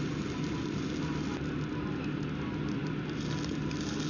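A5 wagyu beef sizzling on the wire mesh of a tabletop yakiniku gas grill, a steady crackling hiss over a steady low hum, with one light tick near the end.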